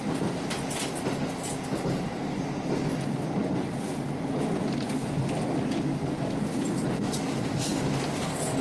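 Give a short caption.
A KiHa 54 diesel railcar running at speed, heard from inside the car: a steady low drone of engine and running gear, with scattered clicks of the wheels over the rails.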